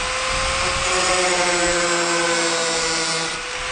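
Corded angle grinder with a cutting disc running at speed, trimming a fiberglass body panel: a steady motor whine over a harsh grinding hiss.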